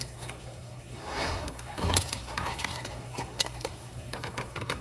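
Light, scattered clicks and rustles of small plastic parts being handled: a small motor and its wiring being worked into the plastic back shell of a Big Mouth Billy Bass singing fish. There is a brief rustle about one and a half seconds in and a sharper click just after two seconds.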